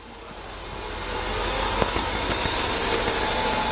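Mercedes-Benz engine with KE-Jetronic fuel injection idling steadily during a fuel-pressure test, growing louder over the first two seconds, with a single click about two seconds in.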